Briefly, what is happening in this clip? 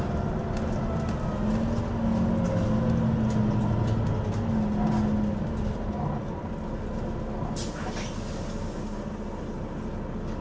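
Dublin Bus GT 23 double-decker heard from inside on the move.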